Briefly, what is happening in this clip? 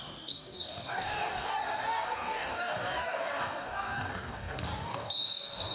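Basketball game sounds: a ball bouncing on the hardwood court with short sharp knocks, under players and benches shouting and cheering.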